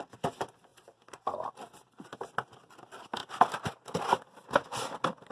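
Cardboard toy box and its plastic packaging being handled and pulled apart by hand: irregular clicks, scrapes and rustles as the figure's tray is worked out of the box.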